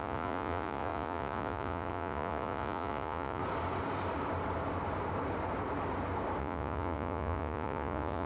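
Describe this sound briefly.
Running noise of a Hong Kong MTR M-Train EMU heard inside a moving car.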